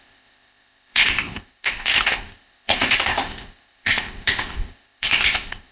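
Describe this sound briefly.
Typing on a computer keyboard: quick runs of keystrokes, about seven of them, each starting and stopping abruptly with dead silence between.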